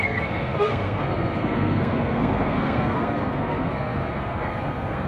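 Ocean surf breaking and washing up the beach, with distant shouts and chatter of bathers over it. A faint low hum comes in for a second or so in the middle.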